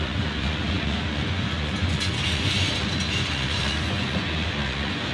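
Freight train cars rolling steadily past, with the continuous noise of steel wheels running on the rails.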